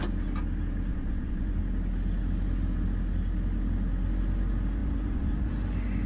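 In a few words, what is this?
car engine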